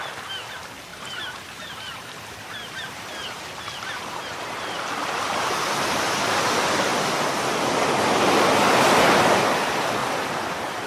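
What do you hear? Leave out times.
Small sea waves breaking on a sandy beach and washing up the shore.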